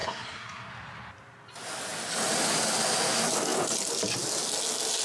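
Water from a garden hose pouring and splashing into a rubber livestock water trough. There is a short lull about one and a half seconds in, then the pour is louder and steady.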